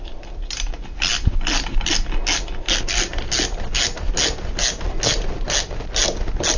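OX ratchet screwdriver ratcheting as a screw is driven through a metal shelf bracket into a wall plug: a run of short rasping clicks about three a second, starting about half a second in.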